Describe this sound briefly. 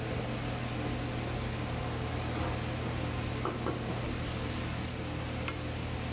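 Wooden spatula stirring mushrooms in simmering sauce in a stainless steel pot, with a few scattered light knocks against the pot over a steady low hum.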